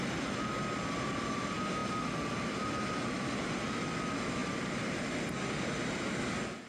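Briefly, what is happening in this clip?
Steady jet turbine roar from an Airbus A380 during pushback.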